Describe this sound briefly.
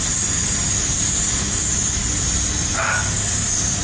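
Gas grill running with its rotisserie spit turning: a low steady hum under a steady high hiss.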